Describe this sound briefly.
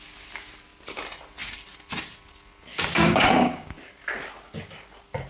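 Handheld electric belt sander sanding a wood-and-epoxy tabletop, run in three stretches: its motor whines up in pitch as it spins up and drops away when switched off.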